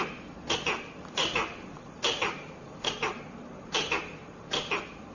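Rose-ringed parakeet biting and crunching into a piece of fruit with its beak: short sharp crunches, often in quick pairs, about one bite every three-quarters of a second.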